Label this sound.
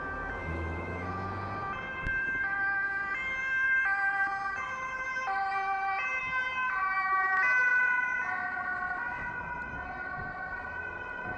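ambulance siren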